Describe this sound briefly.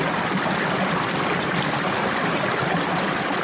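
Shallow creek water running steadily over rocks: an even, unbroken rush.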